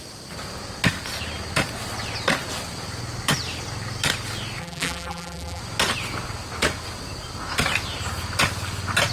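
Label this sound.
chopping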